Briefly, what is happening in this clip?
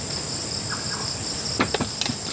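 Evening insect chorus: crickets trilling in steady, high-pitched, pulsing bands. Over it come scattered short rustles, clicks and knocks as corn husks are stripped and a pot is handled.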